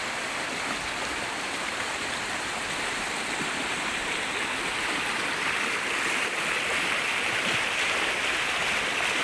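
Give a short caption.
Steady rush of flowing river water.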